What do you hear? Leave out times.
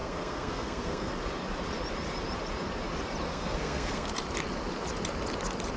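River water rushing steadily.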